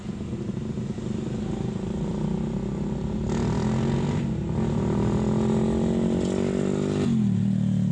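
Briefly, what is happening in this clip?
Vehicle engine running under load, heard from inside a car's cabin.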